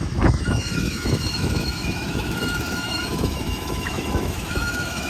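Turbine whine from a jet airliner parked on the apron: a steady high whine in several tones that comes in about a second in. Wind buffets the microphone underneath.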